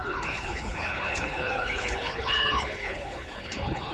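Scattered voices of people calling out and talking across an open outdoor stadium track, none close enough to make out, over a low steady rumble.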